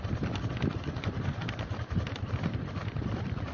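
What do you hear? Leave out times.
Many runners' footfalls on a dirt road, a fast, irregular patter of steps, over the steady low running of a motor vehicle's engine moving at running pace.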